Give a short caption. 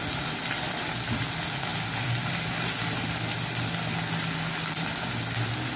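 Sliced onions deep-frying in hot oil in a kadai, still pale early in the frying, sizzling steadily while a slotted metal spatula stirs them through the oil.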